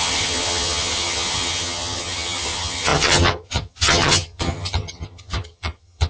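Blade CP electric collective-pitch RC helicopter whirring steadily in flight, cutting off suddenly about three seconds in. Two bursts of loud sharp clattering knocks follow as it comes down, then a few lighter ticks.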